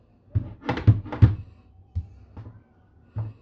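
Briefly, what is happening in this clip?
A run of about eight sharp knocks and thuds at uneven intervals.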